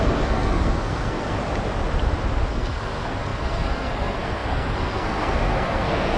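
Small ocean surf waves breaking and washing through the shallows, with wind rumbling on the microphone. The wash is loudest at the start, eases off in the middle, and swells again near the end as another wave breaks.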